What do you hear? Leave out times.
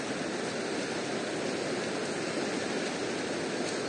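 Steady rushing of a fast-flowing river, an even, unbroken wash of water noise.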